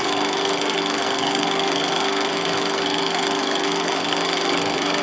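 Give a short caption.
16mm film projector running: a steady mechanical clatter of the film transport with a constant hum.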